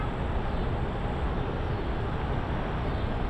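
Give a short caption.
Steady wind noise on the microphone: a constant rushing hiss, heaviest in the low end, with no distinct events standing out.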